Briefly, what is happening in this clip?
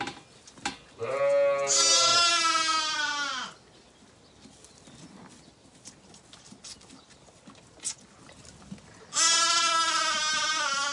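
Zwartbles lambs bleating at bottle-feeding time.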